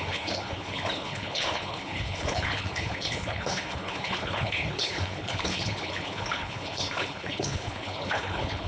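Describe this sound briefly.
Bare hands squishing and kneading pork ribs in a wet, sticky marinade batter of egg, flour and water in a stainless steel bowl: faint, irregular wet squelches and small clicks.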